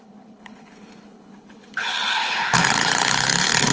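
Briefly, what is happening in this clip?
Hammerhead HCID120 12-volt cordless impact driver driving a screw into a wood board.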